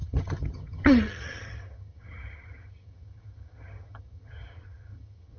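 A loud knock as the phone is handled, then a short cry falling in pitch about a second in. After that, a few soft breathy puffs close to the microphone.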